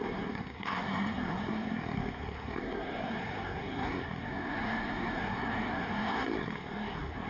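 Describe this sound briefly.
ATV engine revving up and down again and again as it is ridden hard along a bumpy dirt trail, with rattling and scraping from the machine over the rough ground.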